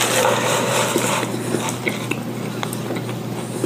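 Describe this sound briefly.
Chewing a bite of a steakburger topped with crispy onions.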